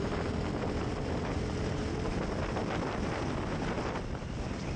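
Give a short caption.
Racing kart engine heard from the kart itself, running under throttle with its pitch climbing slowly.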